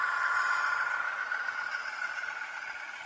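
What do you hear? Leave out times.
Sound-equipped HO scale model diesel locomotive playing its diesel engine sound through its small onboard speaker while it runs past.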